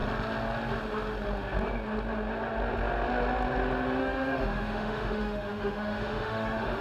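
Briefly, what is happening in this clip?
Citroën C2 R2 Max rally car's 1.6-litre four-cylinder engine, heard from inside the cabin, driven hard along a stage: the engine note climbs and drops again and again as it accelerates and shifts.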